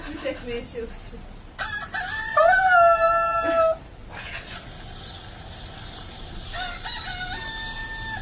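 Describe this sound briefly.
Small dog howling.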